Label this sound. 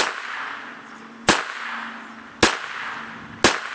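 pistol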